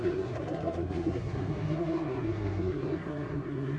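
Engine running at drag racing: one steady engine note slowly rising in pitch, easing slightly near the end, over a low rumble.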